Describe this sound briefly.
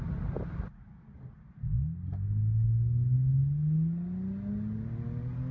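Lexus GS300's 3.0-litre inline-six with its mufflers removed (muffler delete), heard from inside the cabin on the move: a steady exhaust drone while cruising, with rustling noise over it. After a sudden break.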